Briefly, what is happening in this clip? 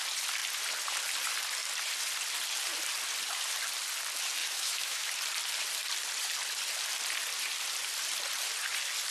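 A dense mass of fly maggots wriggling against one another and through sawdust, making a steady fine crackling rustle of many tiny clicks.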